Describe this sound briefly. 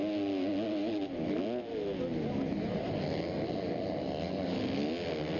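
Motocross bike engine revving hard under race throttle, its pitch climbing and dropping again and again as the rider works the throttle and shifts through the gears, heard close up from a camera mounted on the bike.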